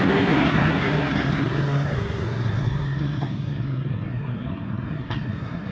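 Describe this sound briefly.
Motor vehicles passing on a road.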